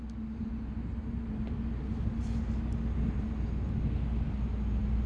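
Steady outdoor background rumble with a constant low hum, and a couple of faint clicks about two and a half seconds in.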